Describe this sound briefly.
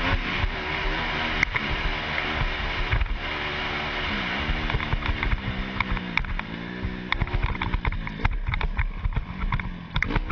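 Enduro dirt bike engine being ridden hard, its pitch rising and falling over and over with throttle and gear changes. A constant low rumble of wind buffets the helmet-mounted microphone.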